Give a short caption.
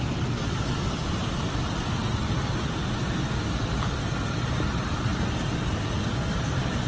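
2015 Dodge Charger's 3.6-litre Pentastar V6 idling steadily.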